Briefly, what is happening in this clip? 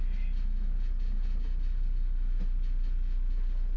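2002 MCI D4500 coach conversion driving down the road: a steady, loud low drone of engine and road rumble, with faint ticks scattered through it.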